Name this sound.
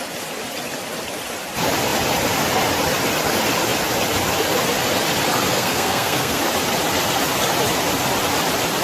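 stream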